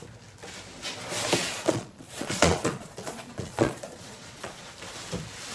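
Cardboard boxes being handled and rummaged through: irregular rustling, scraping and knocking, the loudest knocks about one and a half, two and a half and three and a half seconds in.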